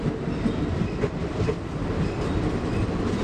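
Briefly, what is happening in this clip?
A train running past close by, its wheels clacking steadily over the rail joints.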